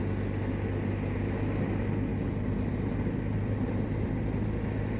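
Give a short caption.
BMW R1200RT's boxer-twin engine running steadily as the motorcycle cruises, with a steady rush of wind and wet road noise over it.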